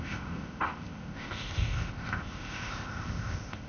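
Chalk scraping across a blackboard as lines are drawn, with a single sharp tap about a second in.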